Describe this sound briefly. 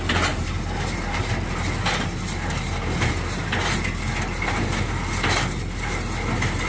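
New Holland 67 Hayliner square baler running off an LS tractor, its plunger knocking in a steady, even rhythm as hay is fed through, over the tractor's steady diesel engine.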